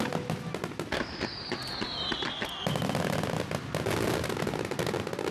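Fireworks display: a rapid barrage of shell bursts and crackling, with a falling whistle about a second in. A denser crackle sets in about two and a half seconds in and stops near the end.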